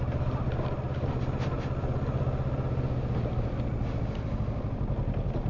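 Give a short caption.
Kawasaki Versys 650's parallel-twin engine running as the bike rolls slowly along.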